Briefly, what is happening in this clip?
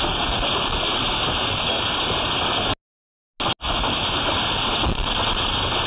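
Hail and rain pelting down in a storm, with wind buffeting the outdoor security camera's microphone: a loud, steady rush of noise with a deep rumble and a dense patter of hailstone hits.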